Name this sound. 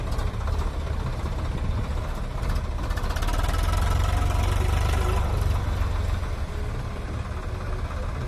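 tractor engine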